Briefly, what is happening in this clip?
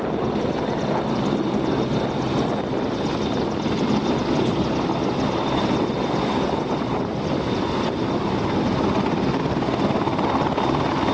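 Royal Navy AgustaWestland Merlin helicopter in a low hover.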